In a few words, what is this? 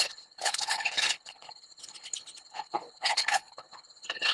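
plastic bag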